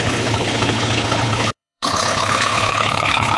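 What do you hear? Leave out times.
John Deere 440 cable skidder's diesel engine running steadily at low revs.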